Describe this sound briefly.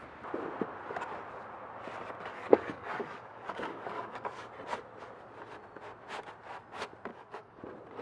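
Stiff black roofing felt being handled and trimmed with a utility knife.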